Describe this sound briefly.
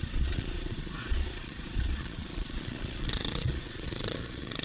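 Yamaha dirt bike engine running under load on a rocky trail, the revs rising and falling as the rider works the throttle. The bike rattles over the stones.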